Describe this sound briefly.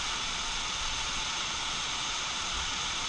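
Big Bradley Falls pouring over a rock face: a steady rushing hiss of falling water.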